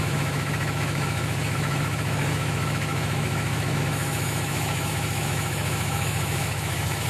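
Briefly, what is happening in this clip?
Band sawmill running steadily with a low, even drone as it saws a teak log.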